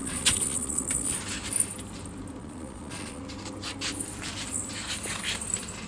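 Light, scattered clicks and rattles of small plastic toy fish being handled and knocking together.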